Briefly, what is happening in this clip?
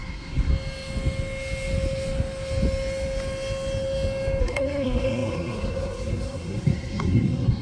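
Radio-controlled model airplane's motor and propeller running at a constant pitch, a steady hum heard from the plane in flight overhead.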